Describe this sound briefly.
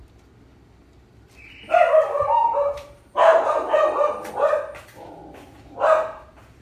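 A dog barking: a quick run of barks and yips.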